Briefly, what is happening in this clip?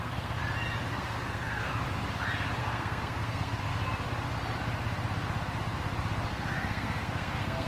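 Steady low motor hum, with a few faint short chirps over it.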